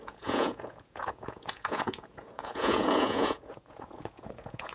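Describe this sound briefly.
Close-miked slurping and chewing of jjajangmyeon (black bean noodles): several wet bursts of noodles being sucked in.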